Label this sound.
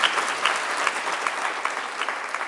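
audience applause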